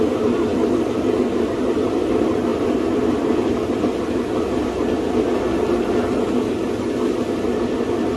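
Gravity-feed paint spray gun hissing steadily as it sprays, over the steady running of the air compressor that feeds it. It cuts off suddenly near the end.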